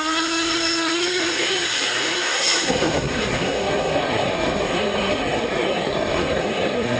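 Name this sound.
RC plane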